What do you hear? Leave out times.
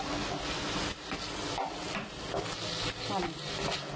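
Diced raw chicken breast sizzling in butter in a non-stick wok.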